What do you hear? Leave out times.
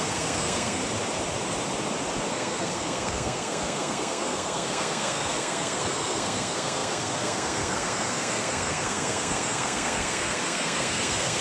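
Ocean surf washing steadily on the beach, with wind buffeting the microphone.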